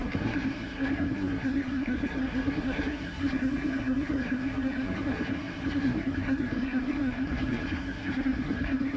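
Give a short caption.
Creality K1C 3D printer printing at high speed: stepper motors and cooling fans running steadily as the print head races back and forth.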